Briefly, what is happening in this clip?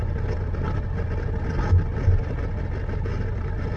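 Motorcycle engine running on the move, with wind buffeting the helmet-mounted microphone in heavy low gusts.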